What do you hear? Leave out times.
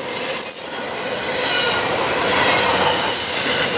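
Double-stack container freight train rolling past at close range, its steel wheels clattering on the rail joints.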